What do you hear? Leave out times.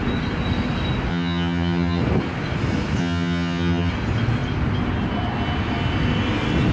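Alstom X'trapolis electric suburban train standing at the platform with a steady hum.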